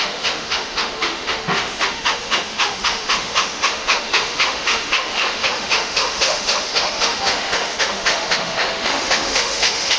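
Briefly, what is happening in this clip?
Steam locomotive puffing as it draws slowly towards the platform, its exhaust beats in a fast, even rhythm over a steady hiss of steam, growing a little louder as it comes closer.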